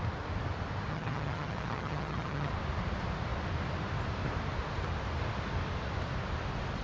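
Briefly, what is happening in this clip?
Steady rushing outdoor noise of wind and running water.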